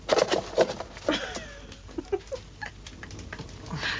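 Manual butterfly can opener biting into a tin can, with a run of sharp metallic clicks in the first second. This is followed by a short falling squeak and a few brief squeaks as the cutter works around the lid.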